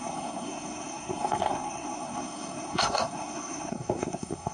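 Metal cooking utensils clinking: two sharp clinks about three seconds in, with lighter clicks a little earlier and small faint knocks near the end.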